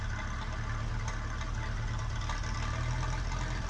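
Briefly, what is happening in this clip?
Ferguson TE20 tractor engine running steadily.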